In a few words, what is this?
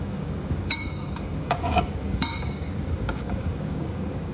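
spoon and pan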